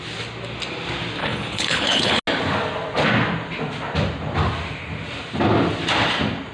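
Irregular knocks and thumps of a kitten batting at a notebook and pen and shifting about on a closed laptop on a desk, with a quick clatter about one and a half seconds in and the loudest thump about five and a half seconds in.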